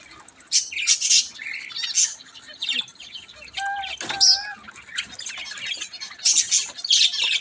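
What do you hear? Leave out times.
A flock of budgerigars chattering in short, high chirps and squawks while pecking at seed.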